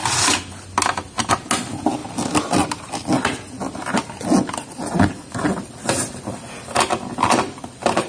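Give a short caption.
Small screwdriver working tiny screws out of a white plastic router case: irregular clicks, scrapes and taps of metal on screw heads and plastic, along with hand handling of the case.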